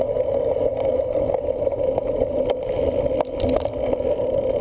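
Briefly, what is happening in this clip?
A bicycle ridden hard over rough ground, heard through a camera riding on the bike: steady wind rush and rolling tyre noise, with scattered knocks and rattles from bumps.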